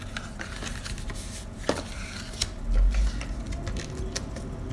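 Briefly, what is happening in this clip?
Cardstock handled and pressed onto a paper treat box on a tabletop.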